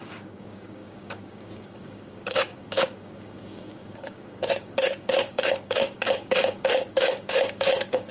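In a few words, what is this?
scrub brush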